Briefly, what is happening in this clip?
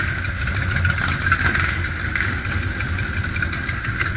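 Motorcycle engines idling together in a group, a steady low rumble.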